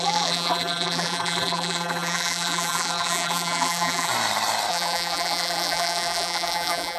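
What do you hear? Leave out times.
Farm tractor's diesel engine under full load, pulling a weight-transfer sled and running steadily at high revs.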